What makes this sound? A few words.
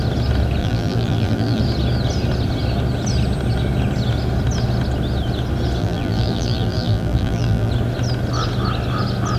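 animal calls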